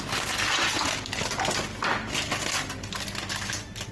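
Crinkling and crackling of a paper seasoning packet and thin plastic gloves being handled. A dense stretch of rustling comes in the first second, with a sharp louder crackle about two seconds in, then lighter crackles.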